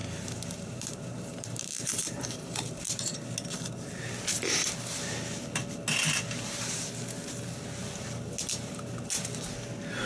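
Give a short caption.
Hands working duct tape onto a wood lathe's chuck and workpiece: irregular clicks, taps and short rustles of tape and handled tools, a few louder ones scattered through, over a steady hum.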